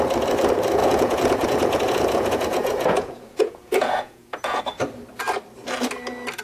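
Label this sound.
sewing machine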